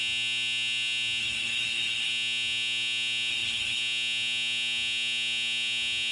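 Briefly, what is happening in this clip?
Cerberus Pyrotronics EHM-D fire alarm horn/strobe, a rebranded Wheelock horn strobe, sounding a continuous, uncoded horn signal: one very loud, steady, high buzzing tone.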